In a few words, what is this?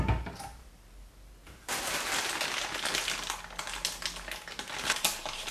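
plastic bag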